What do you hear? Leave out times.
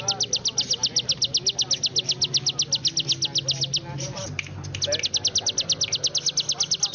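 Small songbird singing a very fast, unbroken trill.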